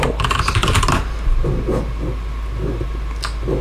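Typing on a computer keyboard: a quick run of keystrokes in the first second or so, then a single click near the end.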